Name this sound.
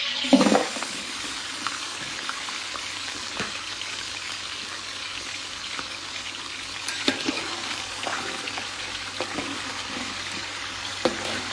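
frying meat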